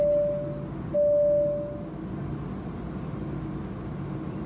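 Two identical single-pitch cabin chimes, each ringing about a second and fading, over the steady hum of an Airbus A220-300's Pratt & Whitney PW1500G turbofans as the airliner taxis.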